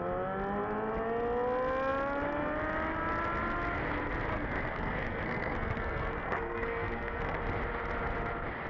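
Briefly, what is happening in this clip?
Honda sportbike's inline-four engine accelerating.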